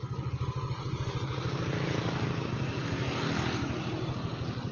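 A vehicle engine idling close by with a steady, rapid beat. A passing vehicle swells and fades around the middle.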